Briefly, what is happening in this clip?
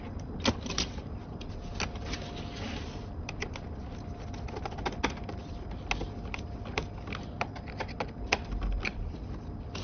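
Scattered small clicks and light metallic clatter of hand tools and parts being handled, irregular and unhurried, over a faint steady hum.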